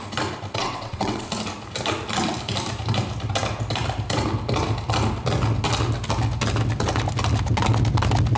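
A horse galloping: fast hoofbeats that grow steadily louder as it approaches, with a low rumble building under them from about halfway through.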